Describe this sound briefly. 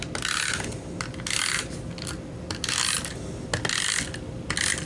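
Paper being handled on a cutting mat: a run of short rustling swishes as sheets and a thin paper strip slide and rub, with a few light taps and clicks between them.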